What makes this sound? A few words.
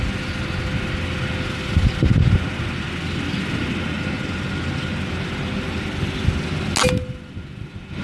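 air rifle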